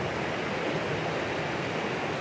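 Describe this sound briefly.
Rocky mountain stream rushing over shallow rapids.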